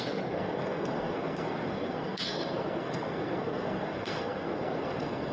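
A few sharp clicks or taps over a steady background hiss: two louder clicks about two seconds apart, then fainter ones.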